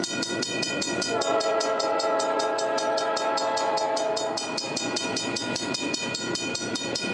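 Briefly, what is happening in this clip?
Horn of an approaching GE C40-8M diesel freight locomotive sounding three blasts, long, shorter, long, over the train's steady running sound.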